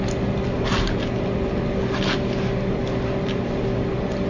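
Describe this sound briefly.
A plastic spatula scraping and pressing a heap of steamed sticky rice on a plastic-covered tray, giving soft squishes and scattered light clicks.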